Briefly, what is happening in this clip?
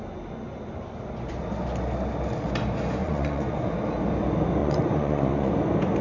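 Hand hammer striking red-hot steel wire rope on a steel anvil.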